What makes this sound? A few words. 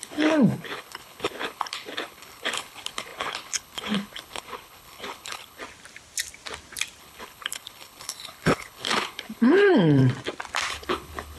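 potato chip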